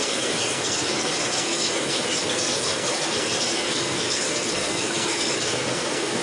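Graphite pencil scratching on paper in short, irregular shading strokes, over a steady background hiss.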